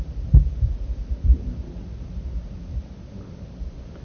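Low thumps and rumble of a microphone being handled, with one sharper knock about half a second in and another thump a second later.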